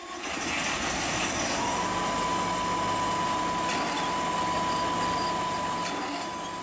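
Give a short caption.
Deutz-Fahr C6205 TS combine harvester running.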